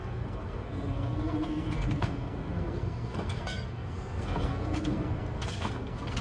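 Steady low background rumble with scattered clinks and knocks, typical of a busy market.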